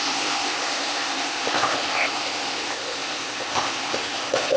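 Spiced onion, garlic and ginger paste sizzling steadily in hot oil in a kadai, with a few short clicks and scrapes of a metal spatula against the pan. The masala is being fried down (bhuna) in oil before the meat goes in.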